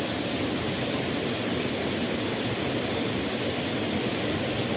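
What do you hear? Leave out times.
Small waterfall spilling over a weir into a river pool: a steady, unbroken rush of water.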